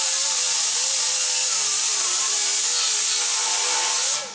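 Small handheld disc grinder running against sheet steel, a loud hiss with a whine that wavers in pitch as the load changes; it is shut off near the end and the whine drops as it winds down.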